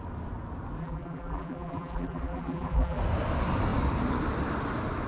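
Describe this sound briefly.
A motor vehicle driving past on the road.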